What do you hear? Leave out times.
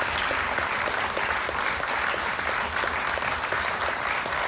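A roomful of people applauding loudly.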